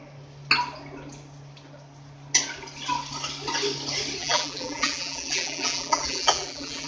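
Onion paste sizzling in hot oil in a kadai, with a metal spatula scraping and clicking against the pan as it is stirred. A single knock comes just under half a second in, and the sizzle rises suddenly about two seconds in.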